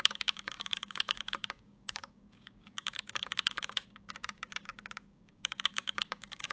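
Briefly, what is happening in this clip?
Continuous fast typing on a Kei R2 mechanical keyboard with a brass plate and brass weight, lubed Fierce Girl switches, GMK keycaps and no foam: a dense run of key clacks, broken by a few short pauses.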